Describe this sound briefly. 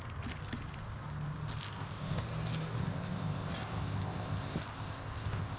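Two short high chirps and a brief rising whistle, over scattered light clicks and a steady low rumble.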